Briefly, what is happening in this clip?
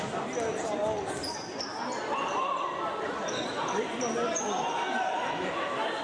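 Ball kicked and bouncing on a sports-hall floor during an indoor youth football match, with short high squeaks from players' shoes and shouting voices, all echoing in the large hall.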